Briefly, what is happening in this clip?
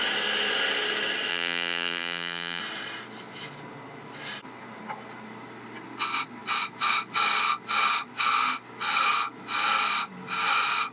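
A turning tool cutting into an oak bowl spinning on a wood lathe as the inside is hollowed out.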